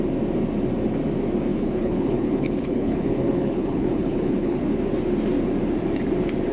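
Steady low running and road noise heard inside a city bus travelling between stops, with a few light clicks or rattles about two seconds in and again near the end.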